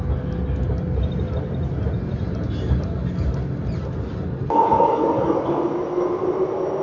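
Steady low rumble and hum inside a Renfe class 464 electric commuter train as it runs. About four seconds in, the sound changes abruptly to an underground station platform, where an electric train gives off a steady whine of several tones.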